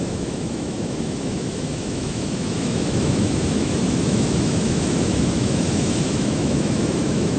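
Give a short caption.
Ocean surf breaking on a beach.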